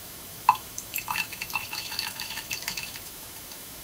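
Hydrochloric acid dripping into a glass test tube of deep-blue ammoniacal copper sulfate solution: one faint drip a little under a second in, then about two seconds of soft, irregular crackling ticks as the acid reacts with the ammonia and gives off dense ammonium chloride vapour.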